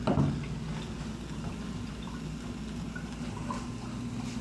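Breakfast cooking on the stove: a steady low hum with faint bubbling and sizzling, after a short knock about a third of a second in.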